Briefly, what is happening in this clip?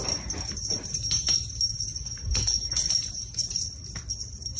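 A small bell on a feather wand toy jingling as the toy is shaken, with the plastic sheet scuffing under a kitten's paws as it pounces.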